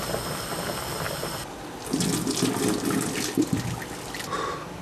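A saucepan of potatoes at a rolling boil, then, after a cut, the hot cooking water poured off from the saucepan into a kitchen sink, splashing down the drain.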